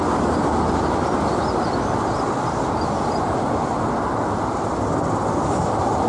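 DFB-class diesel-electric locomotive running past with its train: a steady engine rumble and wheel noise that eases slightly as it goes by.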